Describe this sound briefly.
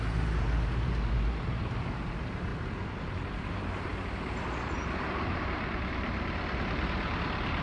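Road traffic: lorries and cars passing close by, their engines running and pulling away.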